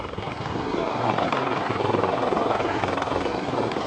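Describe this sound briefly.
Several large military helicopters running, a steady rotor and turbine hum under a rushing rotor noise that swells and fades several times.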